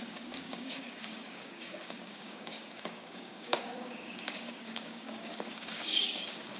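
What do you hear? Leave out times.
Hands knotting stiff plastic basket-weaving wire: irregular light clicks, rustles and patter as the plastic strands are pulled through and tightened, with a few brief high squeaks.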